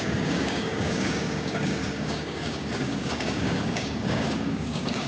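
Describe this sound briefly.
Passenger train coaches rolling past close by, a steady rumble with repeated wheel clicks over the rail joints.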